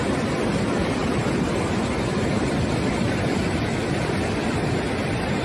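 Floodwater rushing in a steady torrent down a street.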